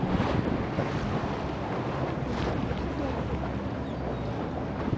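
Wind blowing hard across the microphone over the rushing wash of sea water around a small boat.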